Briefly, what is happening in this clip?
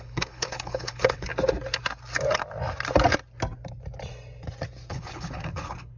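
Die-cast toy car being set down and pushed across a gritty gravel-textured diorama base.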